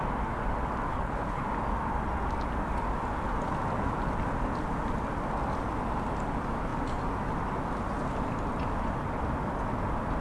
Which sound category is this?
Soundscapes > Urban